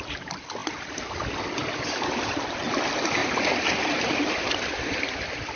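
Small waves washing and splashing among the rocks of a stone breakwater at high tide, building about half a second in.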